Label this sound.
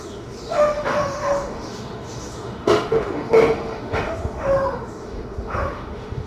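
dog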